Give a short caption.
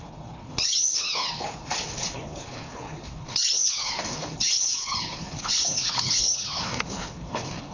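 A squeaky toy ball squeezed in a boxer dog's mouth, giving about nine short, high squeaks that each fall in pitch. They come at irregular intervals.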